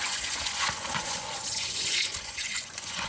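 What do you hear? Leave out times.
Water from a garden hose running into a bowl of sunflower seeds as they are rinsed.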